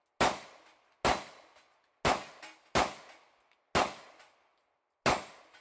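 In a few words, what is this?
pistol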